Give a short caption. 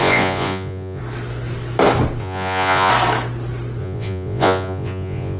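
Kitchen handling on a countertop: a metal spoon, a glass jar of tomato sauce being opened, and a plastic container knocking and clinking.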